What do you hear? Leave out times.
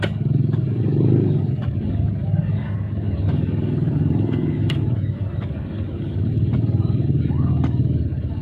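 Low, steady rumble of a motor vehicle engine running, swelling and easing in loudness, with a few sharp ticks.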